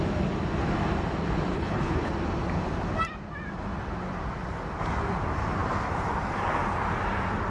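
Jet airliner's engines running steadily at taxi power, a rumble with a low hum. A sharp click about three seconds in, after which the sound is quieter for about two seconds before coming back up.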